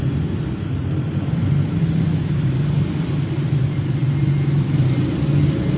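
A low, steady motor rumble.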